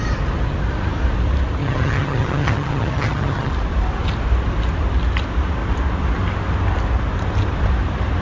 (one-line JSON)
{"title": "Pulawskiego, Szczecin, Poland", "date": "2010-10-07 11:24:00", "description": "Ambiance in front of the library.", "latitude": "53.43", "longitude": "14.54", "altitude": "24", "timezone": "Europe/Berlin"}